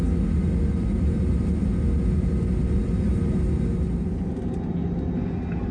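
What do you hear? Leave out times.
Cabin noise in an Airbus A320neo taxiing, heard from a window seat: a steady low rumble with the hum of its CFM LEAP-1A engines at taxi power.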